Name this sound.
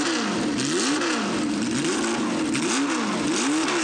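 race car engine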